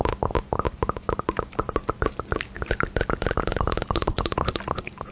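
Rapid, close-miked clicking and tapping of backlit keyboard keys, many strokes a second, mixed with wet mouth sounds.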